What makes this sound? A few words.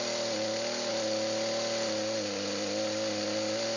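chainsaw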